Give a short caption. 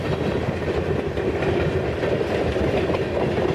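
Freight train's covered hoppers and tank cars rolling past.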